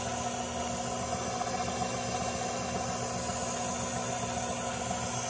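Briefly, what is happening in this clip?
Levin bench drill press running: its small electric motor hums steadily while the thin round belt and step pulleys turn the spindle.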